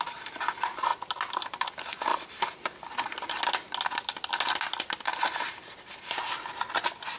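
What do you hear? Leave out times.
Fingers and fingernails prising the plastic body shell off the chassis of an old Hornby OO gauge HST dummy power car: irregular plastic scratching, scraping and clicking as the clips are worked, with a few louder sharp clicks spread through.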